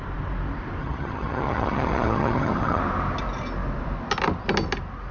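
A soft rushing noise swells and fades over a couple of seconds. About four seconds in comes a quick run of sharp knocks and clinks: a kitchen knife and butter being handled against a wooden cutting board and a glass jug.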